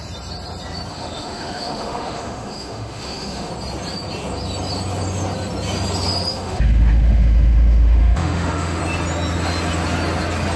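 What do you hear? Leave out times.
Small crawler bulldozer at work, its diesel engine running steadily under the squeal and clank of its steel tracks as it pushes rock fill.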